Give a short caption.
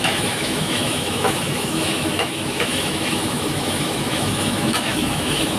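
Shrimp sizzling in oil in a nonstick frying pan while a spatula stirs and scrapes them around, with frequent short clicks and taps of the spatula against the pan.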